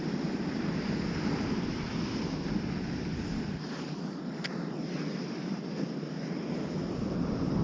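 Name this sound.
surf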